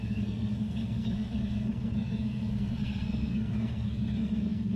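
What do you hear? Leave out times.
A steady engine drone runs throughout.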